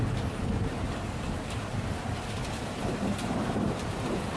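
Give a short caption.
Steady rain with rolling thunder.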